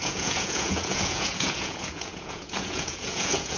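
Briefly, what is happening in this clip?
Clear plastic packing bag crinkling and rustling continuously as hands work it open and peel it off a camera, with scattered sharper crackles.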